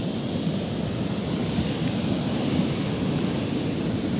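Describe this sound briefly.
Heavy ocean surf breaking on a beach: a steady rushing noise that swells a little louder now and then, with wind rumbling on the microphone.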